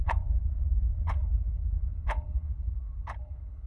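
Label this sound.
clock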